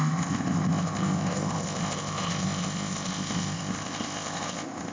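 Off-road trial buggy's engine running at steady revs as it crawls up a rock step, easing off about four seconds in.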